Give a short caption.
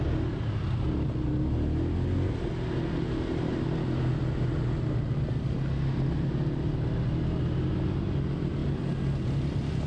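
Four-wheel ATV buggy's engine running while being ridden, its pitch wavering up and down with the throttle.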